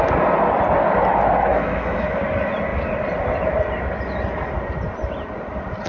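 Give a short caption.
Southern Class 377 Electrostar electric multiple unit moving away.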